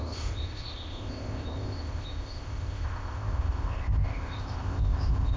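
Small birds chirping with short, high calls over a quiet outdoor background. In the last couple of seconds a low rumbling noise grows louder.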